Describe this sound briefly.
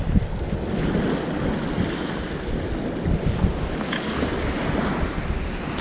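Small waves washing up onto a sand beach, with wind buffeting the microphone in a low, uneven rumble.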